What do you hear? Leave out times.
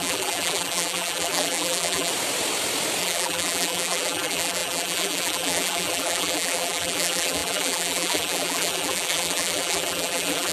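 Steady rushing of running stream water, an even noise with no breaks.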